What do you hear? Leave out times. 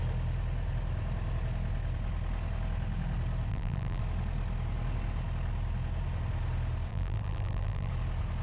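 Cessna 172's propeller engine running at low taxi power, a steady low drone.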